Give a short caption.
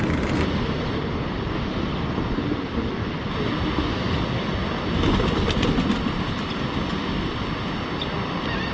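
Steady wash of surf and wind on the open water below a fishing pier, with a few faint short calls or distant voices scattered through it.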